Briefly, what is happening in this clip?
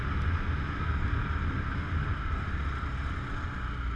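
Motocross bike engine running as the bike rides a dirt track, its pitch rising and falling with the throttle, under heavy wind rumble on the microphone.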